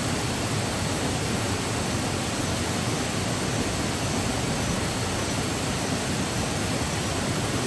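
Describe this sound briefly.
Steady rushing of a waterfall: an even, unbroken noise that holds the same level throughout.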